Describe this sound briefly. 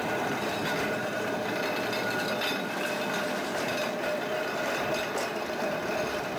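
Blackpool electric trams running close by on street track: wheels rolling on the rails with clicks over the rail joints.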